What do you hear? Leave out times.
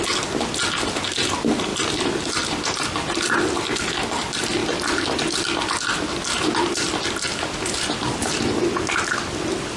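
Kai Ken dog chewing a Purina Dentalife dental chew stick: many irregular clicks and crunches of teeth on the chew.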